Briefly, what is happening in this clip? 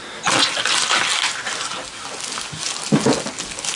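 Clear plastic bag crinkling and rustling as it is handled, in a few irregular spells.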